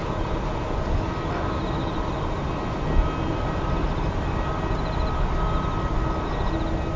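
Boeing 787-8 turbofan engines running as the airliner rolls away at the start of its take-off, heard from behind: a steady rumble with a thin whine that rises a little in pitch in the second half. A single short knock a little before halfway.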